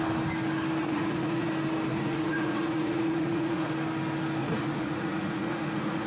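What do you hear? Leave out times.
A steady mechanical hum holding one pitch.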